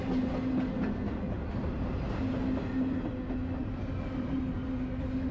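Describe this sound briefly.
Double-stack intermodal well cars rolling past at about 15 mph: a continuous rumble and rattle of steel wheels on the rails, with a steady hum running under it.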